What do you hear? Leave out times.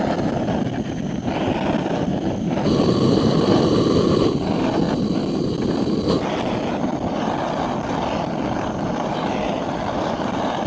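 Handheld butane blowtorch flame hissing steadily as it is played over wax crayons to melt them.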